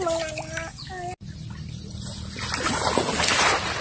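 A short pitched call in the first second, then water splashing and sloshing that grows over the last second and a half as a person wades through a flooded rice paddy.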